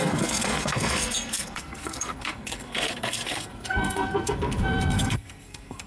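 A bunch of car keys jangling and clicking as someone settles into a car and puts the key in the ignition. About four seconds in, the car's dashboard chime sounds in two short steady tones, then it goes quiet.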